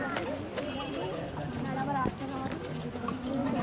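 Background voices of many people at a distance, chatting and calling out over one another, with scattered faint clicks.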